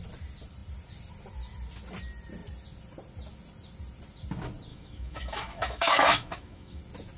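A short, loud clatter of kitchenware about five and a half seconds in, with a few faint clinks elsewhere, over a low steady rumble.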